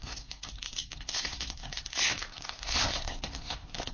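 Foil wrapper of a Topps Museum Collection baseball card pack crinkling as it is torn open and the cards are pulled out. It is a dense run of crackles that starts abruptly, is loudest about two and three seconds in, and stops right at the end.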